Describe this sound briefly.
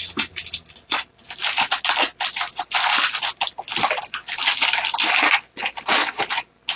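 Foil wrapper of a Bowman Draft Jumbo trading-card pack crinkling and tearing as it is handled and pulled open by hand.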